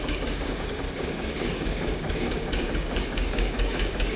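A steady low mechanical drone with many short scraping ticks over it, as a brush works cement waterproofing slurry across a concrete slab.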